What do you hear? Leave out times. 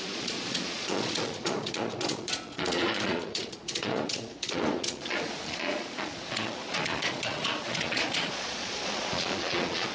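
Ratchet strap being cranked tight around a steel grain-cart auger tube to hold a patch plate, giving irregular runs of sharp metallic clicks.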